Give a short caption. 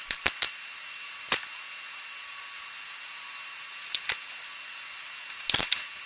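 Scattered sharp clicks and taps from handling things close to the microphone, coming a few at a time.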